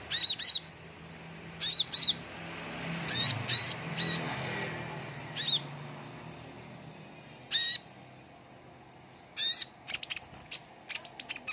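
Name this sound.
sunbird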